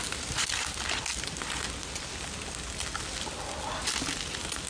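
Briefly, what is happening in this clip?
A pan of fish soup simmering, its broth bubbling faintly and steadily.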